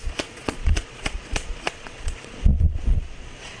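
A deck of tarot cards being shuffled by hand: a steady run of sharp card clicks, about three a second. Gusts of wind rumble on the microphone about a second in and again near three seconds.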